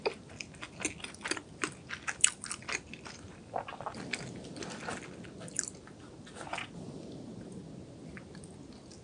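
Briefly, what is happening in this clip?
Close-miked eating of a flaky mini croissant: a steady run of crisp pastry crackles and chewing, with several louder crunchy bites scattered through.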